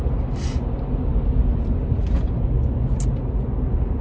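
Steady low road and engine rumble inside a moving car's cabin, with a brief hiss about half a second in.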